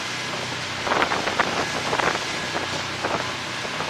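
Wind on the microphone and irregular water splashing over a steady low engine hum, as an Austal 40 m high-speed catamaran ferry passes at speed.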